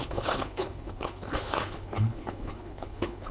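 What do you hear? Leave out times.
Close-miked eating of spicy jjolmyeon noodles and grilled pork belly rolls.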